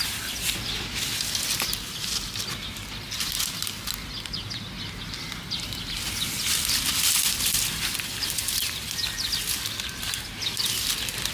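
Dry grass crackling and rustling in irregular bursts, loudest about halfway through, over a low steady rumble.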